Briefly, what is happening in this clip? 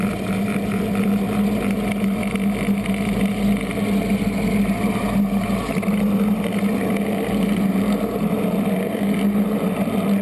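Kamov Ka-26 helicopter running with its coaxial rotors turning, heard from the spinning rotor head: a loud, steady drone from its radial piston engines and rotor drive, with one strong low hum.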